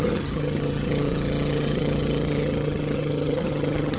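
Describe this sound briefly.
ATV (quad bike) engine running steadily as it is ridden along a rough jungle dirt trail.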